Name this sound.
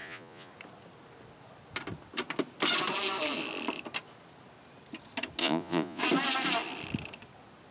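impact driver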